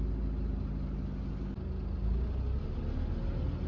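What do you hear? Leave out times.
Bus engine heard from inside the passenger saloon, with a heavy low rumble. It runs steadily.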